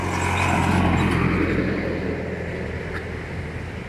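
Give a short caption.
A road vehicle passing by on the highway.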